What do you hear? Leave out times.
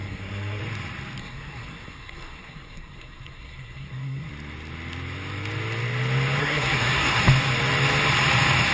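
Kawasaki ZX10R inline-four sportbike engine running under way, pulling up in pitch through the revs a few times and easing off between.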